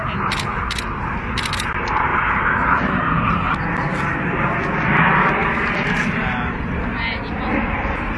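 Distant Aermacchi MB-339 jets of an aerobatic formation: a steady, rushing jet-engine noise that swells a little twice. The sound breaks off for an instant right at the start.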